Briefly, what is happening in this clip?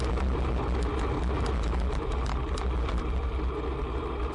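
Wind rushing over the microphone of a camera on a moving bicycle, with road rumble and frequent small clicks and rattles.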